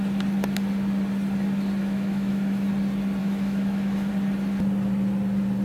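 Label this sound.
machine hum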